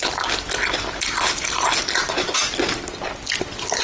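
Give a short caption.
A person chewing and biting a mouthful of pounded cucumber salad close to the microphone: irregular crunches and wet mouth clicks.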